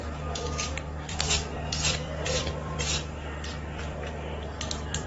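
Irregular light metallic clicks and scraping of an Allen key turning in the bolts of a Promax mechanical disc-brake caliper as they are loosened, over a faint steady low hum.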